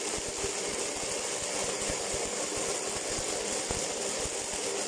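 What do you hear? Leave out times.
Electric blender (mixer-grinder) running steadily, grinding pomegranate seeds with water into juice.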